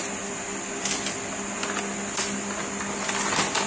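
Clear plastic packaging pouch crinkling and clicking as it is handled, with irregular sharp crackles that come thicker near the end, over a faint steady hum.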